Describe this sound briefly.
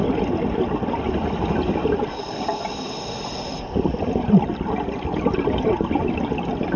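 Scuba diver breathing through a regulator underwater.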